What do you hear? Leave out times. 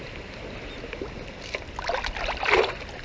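Shallow seawater splashing and sloshing as a set net with fish in it is hauled and handled by someone wading, in irregular bursts over a low steady wash.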